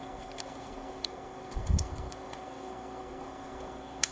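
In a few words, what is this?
plastic parts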